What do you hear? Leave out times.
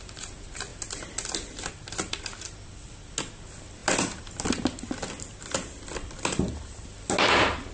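Phillips screwdriver turning the bottom-cover screws of a Dell Latitude 7290 laptop: a run of small, irregular clicks and ticks as the bit works each screw loose.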